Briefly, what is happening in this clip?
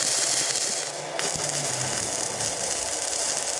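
Stick (manual metal arc) welding on steel: the electrode's arc crackling and hissing steadily, broken briefly a few times as the run stops and the arc is struck again.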